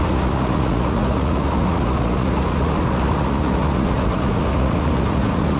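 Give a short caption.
Honda Rebel 500's parallel-twin engine running at a steady highway cruise, under heavy wind rush over the microphone. The sound holds even, with no shifts or changes in throttle.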